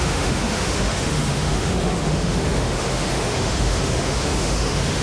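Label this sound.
rushing noise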